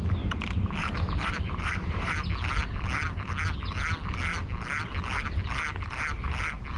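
1950s Luxor (Pezon et Michel) spinning reel being cranked on a retrieve, its gears squeaking in a regular chirp about three times a second. A sharp click comes just after the start.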